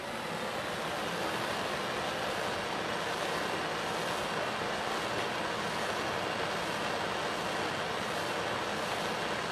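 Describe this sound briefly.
Handheld propane torch burning with a steady hiss as it heats a silver coin blank to anneal it.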